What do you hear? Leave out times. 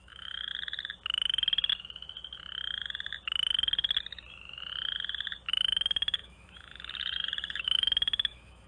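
Several chorus frogs calling, each call a short rising trill like a finger drawn along the teeth of a comb. The calls come one after another, often overlapping, with a steady low hum beneath.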